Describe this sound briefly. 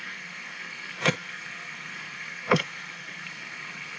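Computer mouse clicking: about a dozen sharp single clicks at irregular intervals.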